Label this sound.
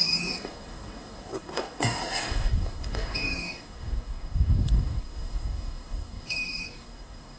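inverter alarm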